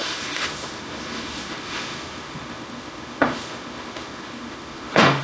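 Closed Microsoft Surface Laptop 3 handled and set down on a tabletop: a few faint clicks, a light knock about three seconds in, and a louder knock near the end.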